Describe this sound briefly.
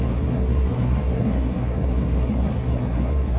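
Cabin drone of a de Havilland Canada Dash 8-100 turboprop in flight, recorded at the window beside the propeller.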